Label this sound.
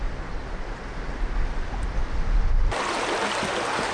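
stream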